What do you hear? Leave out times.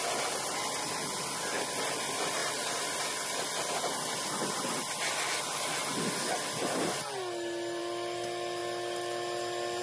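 Pressure washer spraying water into a car's front wheel well: a steady motor whine over the hiss of the jet.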